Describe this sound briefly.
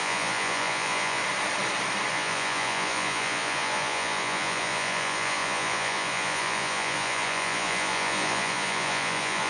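Sanriku Railway diesel railcar running through a tunnel, heard from inside the car: a loud, steady roar of wheels, engine and rushing air closed in by the tunnel walls. It jumps up sharply as the train enters the tunnel.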